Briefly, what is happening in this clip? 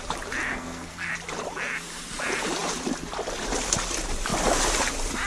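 Runs of short, evenly spaced duck quacks, several in a row, repeated a few times. Underneath is the sloshing and rustling of wading through marsh water and reeds.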